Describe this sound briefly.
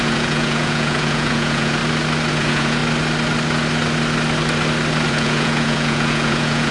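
Vehicle engine idling with a steady, unchanging hum.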